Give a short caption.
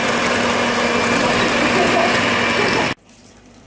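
Electric hand mixer with twin beaters whipping white icing in a bowl.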